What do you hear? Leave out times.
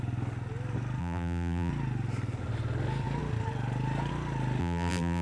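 Motorcycle engine running at low, fairly steady revs as the bike is ridden slowly over a stony, wet track.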